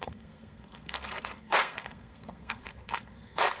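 Clear plastic compartment cases being handled: a series of short plastic clicks, knocks and rustles, the two loudest about halfway through and shortly before the end.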